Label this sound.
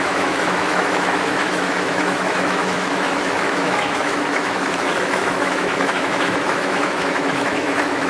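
audience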